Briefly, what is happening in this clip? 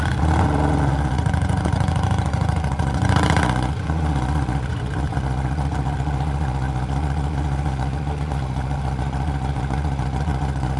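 Harley-Davidson Low Rider S's Stage 2 Milwaukee-Eight 117 V-twin cruising steadily.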